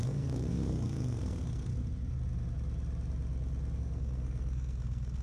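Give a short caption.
Touring motorcycle's V-twin engine idling after a start.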